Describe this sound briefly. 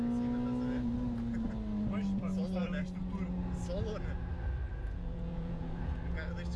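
Cup race car's engine heard from inside the cabin, pulling hard on track.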